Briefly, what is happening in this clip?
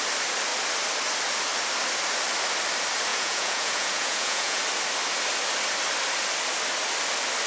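Steady rush of water in a mountain gorge, an even unbroken noise that holds at the same level throughout.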